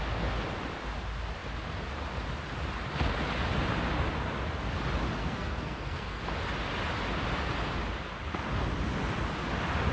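Sea surf washing up the beach, surging and easing, with low wind rumble on the microphone.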